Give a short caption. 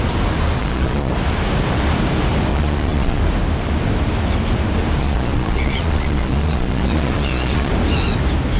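Wind buffeting the microphone and water rushing along the hull of a moving passenger ferry, with a steady low rumble beneath.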